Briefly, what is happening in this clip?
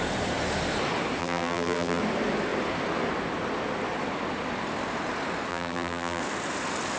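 Steady seafront ambience.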